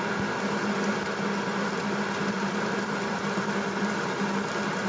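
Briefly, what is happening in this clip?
Pork chops grilling on an indoor grill with a light sizzle under a steady motor hum like a kitchen fan.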